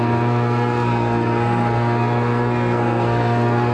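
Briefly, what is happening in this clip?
Homelite Mighty Lite 26BP backpack blower's two-stroke engine running at a steady speed and even pitch while blowing, on a newly replaced carburetor adjusted to run right.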